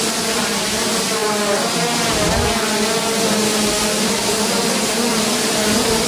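Hubsan H501S quadcopter hovering, its four brushless motors and propellers giving a steady whirring buzz. Several tones in it waver slightly up and down in pitch as the craft holds and shifts position.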